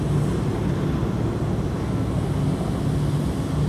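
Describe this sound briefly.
A large engine droning steadily with a low hum that holds one pitch, over a wash of noise.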